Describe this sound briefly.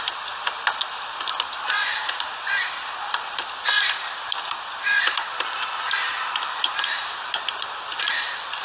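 Great tit pecking at a seed on the feeder's wooden perch.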